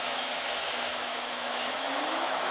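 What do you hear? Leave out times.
Festool Shaper Origin handheld CNC router with its spindle running as it cuts out letters in wood, together with a dust extractor drawing through the router's shroud.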